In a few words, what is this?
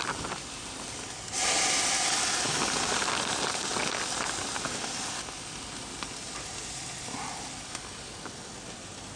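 sizzling meat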